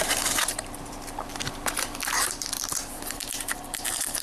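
Pokémon trading cards being handled as a stack, then the foil wrapper of a booster pack crinkling as it is picked up: scattered soft clicks and rustles, with denser crinkling near the end.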